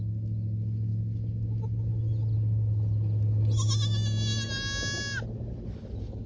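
A newborn Savanna goat kid gives one high, quavering bleat about three and a half seconds in, lasting under two seconds, with a shorter call near the end. A steady low hum runs underneath.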